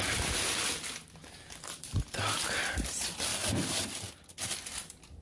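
Plastic carrier bags rustling and crinkling as groceries are pulled out of them. This is followed by a few short knocks as packs are set onto a fridge shelf, the loudest about three and a half seconds in.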